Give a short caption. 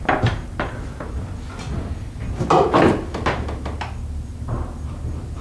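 Wooden boards and a tool being handled and set down on a wooden workbench: a few light knocks and scrapes.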